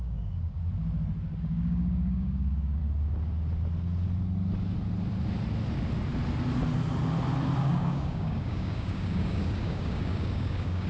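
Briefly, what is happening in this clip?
Car engine pulling away.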